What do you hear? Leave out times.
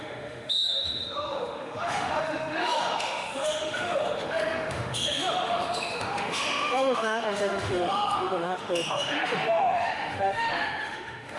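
Indoor basketball game: the ball bouncing on the hardwood court amid indistinct shouts and calls from players and spectators, echoing in the gym.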